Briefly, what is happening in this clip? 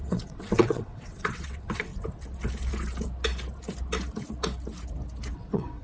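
Wooden chopsticks toss cooked instant ramen noodles through thick, sticky stir-fry sauce in a stainless steel bowl.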